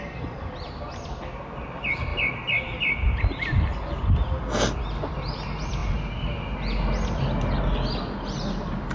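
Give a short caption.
Songbirds singing in the background, many short chirping phrases repeated and overlapping.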